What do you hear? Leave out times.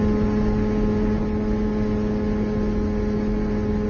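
Inside a light aircraft's cockpit, a steady rumble of propeller engine and wind.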